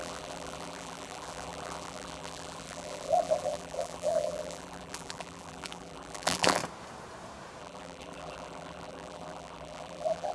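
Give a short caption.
A dove cooing.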